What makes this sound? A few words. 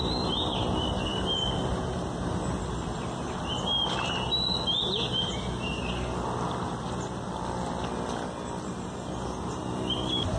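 bird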